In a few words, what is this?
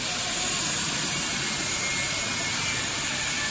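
machinery hiss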